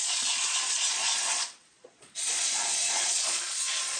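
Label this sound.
spray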